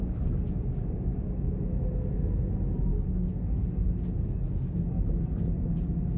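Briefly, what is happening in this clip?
Scania K280IB coach under way, heard from inside the passenger cabin: the Scania DC9 inline five-cylinder diesel engine gives a steady low drone over road rumble.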